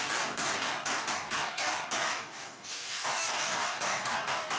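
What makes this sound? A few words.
hammer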